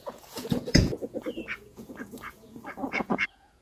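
Chickens clucking and calling in short notes as they forage, with a low thump about a second in. The sound cuts off suddenly shortly before the end.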